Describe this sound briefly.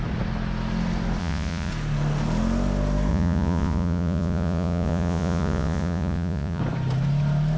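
Polaris RZR XP 4 1000 side-by-side's engine heard from inside the cab, its revs rising and falling over and over as it pushes along a deep snow and slush trail, with a steady rush of tyre and slush noise underneath.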